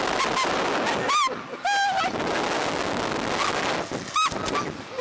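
Riders on a vertical bungy (reverse bungee slingshot) ride shrieking and screaming in a series of short, high cries. The cries come over a steady rush of wind on the microphone as the capsule is flung about.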